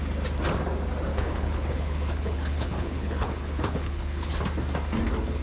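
Rear-loading refuse truck with a Terberg body running its compaction cycle: the hydraulic packer plate sweeps the waste out of the hopper, with scattered knocks and clatters of rubbish. Under it runs the steady low hum of the Dennis Eagle Elite's engine and hydraulics.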